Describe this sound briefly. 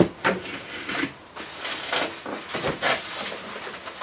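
Irregular knocks, taps and scrapes from hand work at the rusty lower corner of a camper van's windscreen frame.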